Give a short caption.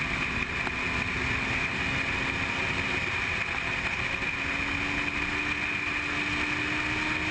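Sport motorcycle at track speed, heard through a helmet-mounted camera: steady, heavy wind rush over the mic with the bike's engine note underneath.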